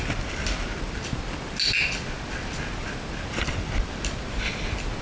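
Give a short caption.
Scattered sharp taps and short rustles of a handler and a dog moving about on a wooden floor.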